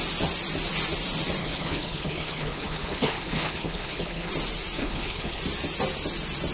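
Ghee sizzling steadily in a cooking pan, with a few faint taps from a spatula.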